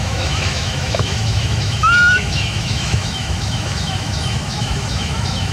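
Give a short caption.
Outdoor ambience.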